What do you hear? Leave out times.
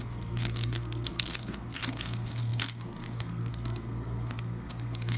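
Foil wrapper of a Pokémon booster pack crinkling in short, irregular bursts as it is handled and turned over in the hands.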